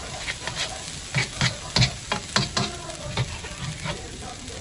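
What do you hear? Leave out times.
A cooking spoon scraping and tapping against a wok and a plate in irregular clicks and knocks as stir-fried squash and bok choy are scooped out, over a faint sizzle of the leftover oil in the hot wok.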